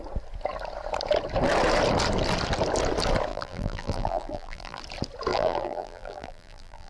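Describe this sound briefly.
Sea water churning in shallow surf among rocks, heard from under water: a muffled rushing and bubbling.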